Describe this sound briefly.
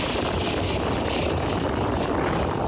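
Motorboat engine running under way while towing a tube rider, with strong wind rushing over the microphone.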